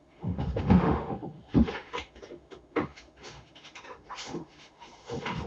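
Irregular knocks, clicks and rustling of things being handled and moved about, with a longer rustle about a second in.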